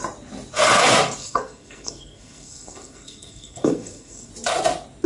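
Wooden spoon scraping thick brownie batter out of a mixing bowl into a baking tin: two short scrapes, the first the louder, with a few light knocks and clicks between them.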